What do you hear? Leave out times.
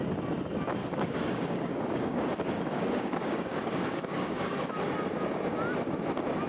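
Steady loud wind rush on the microphone of a moving motorbike, mixed with its running engine and road noise.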